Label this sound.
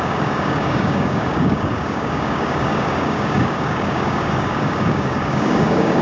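track loader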